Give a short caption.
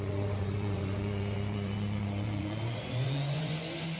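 Turbocharged Toyota 1JZ-GTE inline-six in a Lexus SC300 making a pull on a hub dyno at 16 psi of boost.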